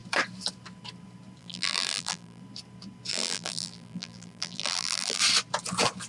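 Trading-card packaging being torn open by hand: four short ripping, rustling tears, the last and longest a little past the middle, with small clicks and handling sounds between them.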